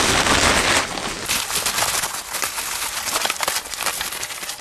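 Fabric backpack rain cover rustling and crinkling as it is pulled over the bag and smoothed down, loudest in the first second or so, then softer rustles with a few light ticks.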